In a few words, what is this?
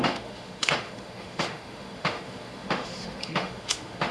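clicking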